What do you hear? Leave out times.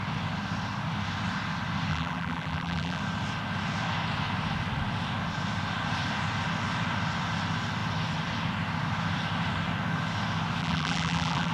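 Claas Lexion 770 TT combine harvester running steadily under load while cutting wheat.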